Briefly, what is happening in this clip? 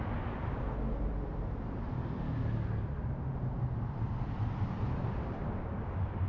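Steady road traffic on a wide multi-lane city boulevard: a continuous rush of tyres and engines that swells and fades as vehicles pass.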